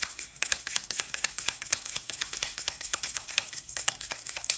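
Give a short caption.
A deck of tarot cards being shuffled by hand: long runs of rapid soft clicks and flicks as the cards slide and tap together, with a few short pauses between bouts.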